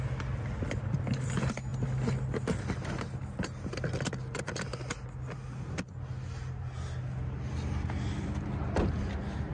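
Plastic latch of a Plano 3300 tackle box snapped and the box handled, giving a run of sharp clicks and knocks, with a louder knock near the end. Under them runs a steady low vehicle engine hum.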